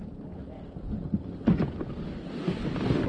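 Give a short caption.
Irregular clunks, knocks and rustling of a person handling a fish and gear while shifting about in a plastic fishing kayak.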